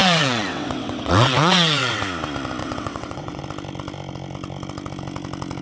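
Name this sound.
chainsaw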